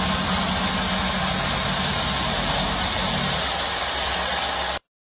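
CNC milling machine running a 2-inch five-flute indexable high-feed cutter through FX2 forge die steel: a steady hiss of cutting and coolant with a low hum underneath. It cuts off abruptly about four and a half seconds in.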